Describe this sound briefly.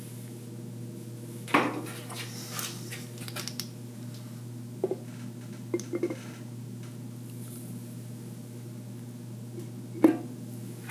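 Metal clunks and knocks as the cylinder head of a Yanmar 3TN75 three-cylinder diesel is set down on the block and settled onto its gasket.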